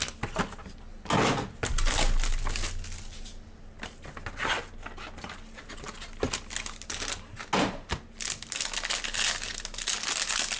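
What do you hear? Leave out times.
Gloved hands tearing open the packaging of sealed baseball card boxes, with scattered taps and knocks of cardboard.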